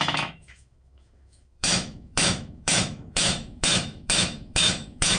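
Hand hammer striking steel rivets on a steel cross blank on an anvil, setting them flush cold. One blow, a pause of about a second, then a steady run of about ten blows at two a second, each ringing briefly.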